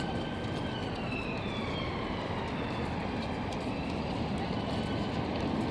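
An emergency vehicle's siren wailing, slowly rising and falling in pitch, over steady city traffic noise.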